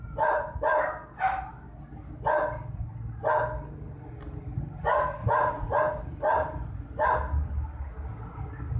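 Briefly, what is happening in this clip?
A dog barking repeatedly, about fifteen short loud barks, some in quick runs of two to four.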